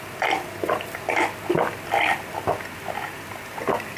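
A person gulping down a drink in a run of about six swallows, roughly two a second, which stop about two and a half seconds in.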